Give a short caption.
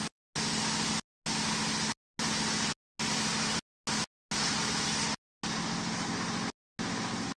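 Single-cylinder stationary diesel engine running steadily, driving a belt-driven band sawmill as a timber beam is fed through it. The sound cuts out for a moment over and over.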